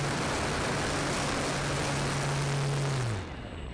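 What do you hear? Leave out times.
Electric motor and propeller of a Radian powered glider.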